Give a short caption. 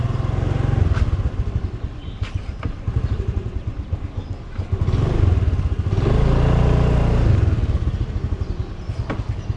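Motor scooter running while being ridden along slowly, with a steady low rumble.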